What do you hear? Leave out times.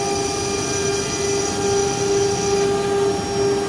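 Hiteco 11 kW water-cooled spindle of a CNC router running at speed with a steady whine, over the continuous noise of the bit routing a sheet.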